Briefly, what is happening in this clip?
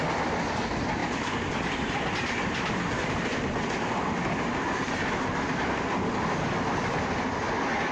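Indian Railways train running on the rails with steady clickety-clack, heard from aboard.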